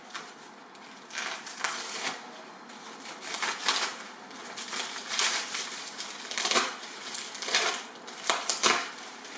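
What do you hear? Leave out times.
A plastic mailer bag and the bubble wrap inside it being cut and pulled open by hand, the plastic crinkling and crackling irregularly.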